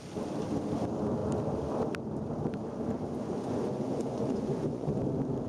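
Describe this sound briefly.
Thunder rolling and rumbling almost without a break over heavy rain.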